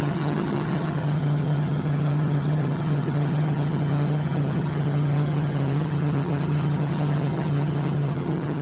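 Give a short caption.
Side-by-side UTV engine running at a steady speed while driving, heard from on board as a steady low drone over road noise.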